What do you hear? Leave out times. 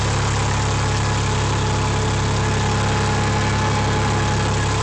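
Engine of a small ride-on tractor running steadily as it is driven along. It holds a constant note.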